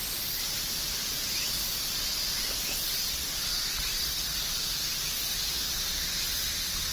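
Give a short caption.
Steady high-pitched chorus of insects, a constant shrill hiss.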